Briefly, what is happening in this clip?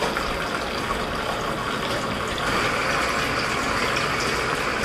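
Handmade tabletop waterfall fountain running: thin streams of water falling into its basin and spilling over a spout into the lower tray, a steady trickling and splashing.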